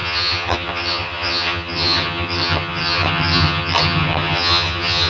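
A few small sharp clicks as a thin coconut-leaf midrib stick is worked through a stuffed pointed gourd to pin its cut top shut, with low rustling of handling. A faint high chirp repeats about twice a second behind it.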